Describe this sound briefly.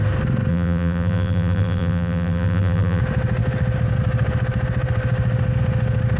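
Husqvarna Svartpilen 401's single-cylinder engine running steadily under way.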